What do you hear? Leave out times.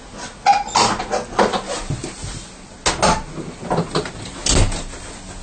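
Irregular knocks and clicks, about half a dozen.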